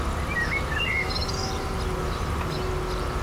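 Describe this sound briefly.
Outdoor ambience: a steady low rumble of background noise.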